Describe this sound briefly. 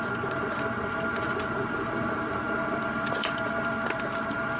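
Light metal clicks and taps of a Stihl 028 chainsaw cylinder being worked down over the piston and rings, a handful of them.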